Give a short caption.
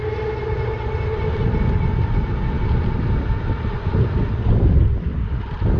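A 1500 W e-bike's electric motor whining under power.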